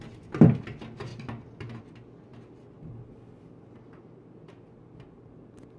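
Knocks and taps on a glass table top as a kitten paws at it from below: one loud thump about half a second in, then a run of lighter taps and scuffs.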